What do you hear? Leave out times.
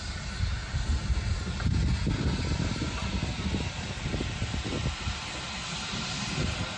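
Small industrial saddle-tank steam locomotive hissing steam as it moves off with its wagons.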